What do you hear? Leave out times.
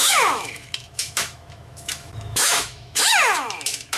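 A cordless drill backs out the bolts holding a lawn mower engine's air filter housing, in short bursts that each end in a falling whine as the motor spins down.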